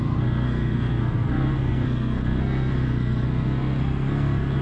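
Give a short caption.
Quad (ATV) engine running steadily while riding.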